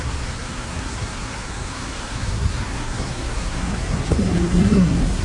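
Toyota Land Cruiser Prado wading through floodwater: water washing and sloshing around its wheels over a low rumble that swells to its loudest about four to five seconds in.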